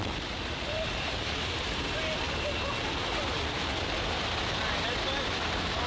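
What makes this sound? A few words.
aircraft wind noise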